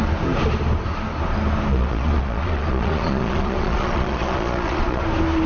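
Kobe Port Liner rubber-tyred automated train running along its guideway, heard from inside the car: a steady low rumble, with a motor whine that slowly falls in pitch in the second half.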